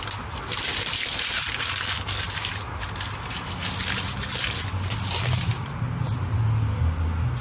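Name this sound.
paper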